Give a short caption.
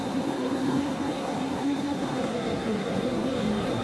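A spray-tan machine's turbine blower running with a steady whirring drone.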